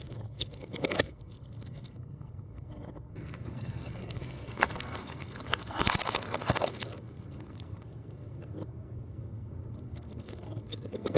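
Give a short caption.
Thin plastic cups with water balloons inside being crushed under a car tyre: crackling, crunching plastic in three bursts.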